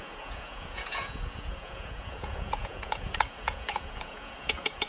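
A run of about ten sharp clicks and clinks of hard objects, several with a brief ringing tone, over a steady low rumble. They come closer together in the second half.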